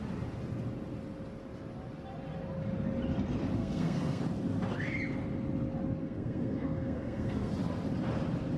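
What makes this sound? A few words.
roller coaster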